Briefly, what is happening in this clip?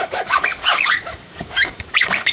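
Fingernails scratching and tapping on a party cup.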